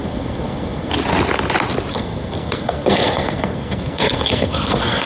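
A 10-manat banknote crinkling as it is handled and flapped, a scatter of sharp paper crackles starting about a second in and growing denser near the end.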